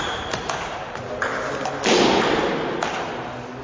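Table tennis ball clicking sharply off the players' bats and the table during a rally, a knock every half second or so. A louder burst of voice-like noise comes in about two seconds in and fades away.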